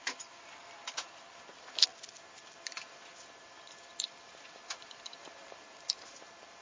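Scattered light metal clicks and taps of a hand tool and a valve cover being fitted and its bolts tightened on an LS3 V8 engine, the loudest about two seconds in and just past four seconds, over a faint steady hum.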